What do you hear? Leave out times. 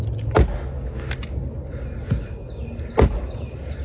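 Kobalt 14-inch camp axe with a hickory handle chopping into a log.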